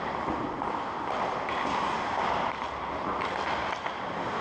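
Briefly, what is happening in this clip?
Hockey skate blades scraping and gliding on the ice in swelling strokes. Sharp clicks of sticks and puck are scattered throughout.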